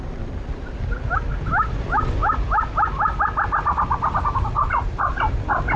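Tibetan snowcock calling: a long series of clucking notes, each sliding down in pitch. The notes speed up into a rapid chuckling run, then slow and break up near the end.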